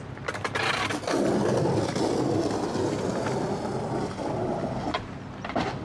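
Skateboard wheels rolling across stone paving: a steady rough rolling noise that starts abruptly about a second in and runs for around four seconds, with a few sharp clacks of the board before and after.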